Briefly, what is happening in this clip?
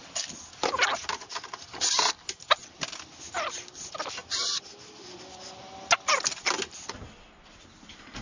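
Cordless drill-driver whirring in short bursts as it backs screws out of a microwave oven's sheet-metal cabinet, among many sharp metal clicks and clanks.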